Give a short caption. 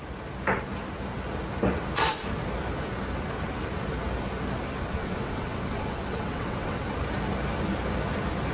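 Steady hiss of chicken frying in a pan.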